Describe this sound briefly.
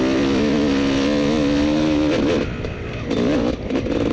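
Off-road motorcycle engine revving hard.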